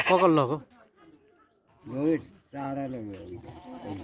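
Goat bleating: a loud, quavering bleat at the start, then two more calls about two and three seconds in.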